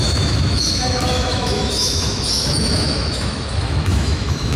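Basketball bouncing on a hardwood gym floor, mixed with the short high squeaks of sneakers on the court.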